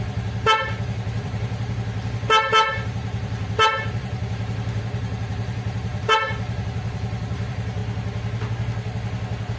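Honda Beat scooter's electric horn tapped in five short beeps: one, a quick double, then two more singles. Under them the scooter's engine idles steadily.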